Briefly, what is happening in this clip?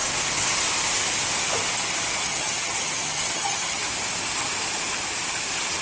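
Heavy rain pouring down in a storm.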